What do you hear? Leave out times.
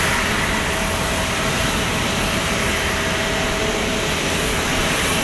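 Jet airliner engines running steadily: an even rush of noise with a thin, steady high whine over it.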